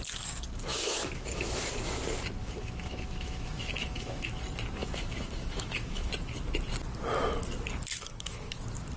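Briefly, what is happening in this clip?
Close-miked eating sounds.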